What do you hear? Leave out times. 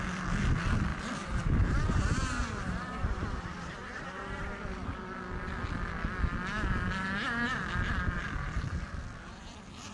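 Engines of several radio-controlled model racing boats whining at high pitch. The pitch rises and falls as the boats speed past and turn, and the engines overlap one another.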